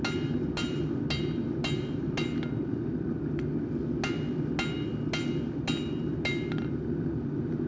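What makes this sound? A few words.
hammer on anvil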